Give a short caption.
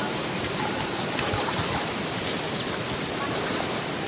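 Steady high-pitched drone of an insect chorus, with a few faint short chirps scattered through it.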